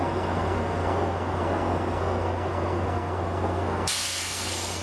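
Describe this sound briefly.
Metra diesel passenger locomotive running with a steady low engine drone as it pulls slowly out past the platform.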